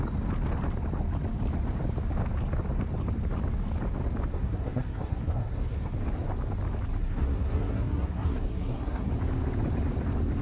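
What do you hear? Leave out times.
Wind buffeting the microphone over the BMW R1150 GS Adventure's boxer twin engine running steadily as the motorcycle rides along.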